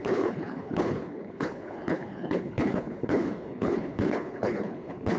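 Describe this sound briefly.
Many aerial fireworks going off at once.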